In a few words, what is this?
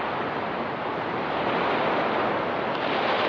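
ocean waves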